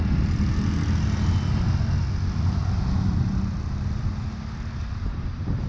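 Wind rushing over the microphone while riding a bicycle, a steady low rumble. A vehicle engine hums underneath through the first half, then fades.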